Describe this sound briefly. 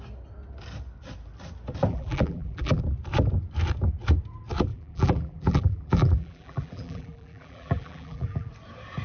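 Cleaver chopping red cabbage on a wooden cutting board.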